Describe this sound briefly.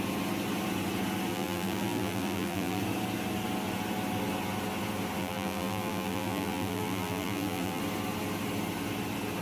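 Faux-fur (mink blanket) circular knitting machine running at a steady speed: a constant mechanical hum and whir.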